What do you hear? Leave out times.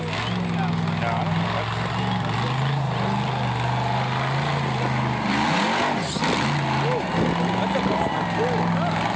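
Off-road race car's engine revving up and down in steps as it labours on a boulder climb.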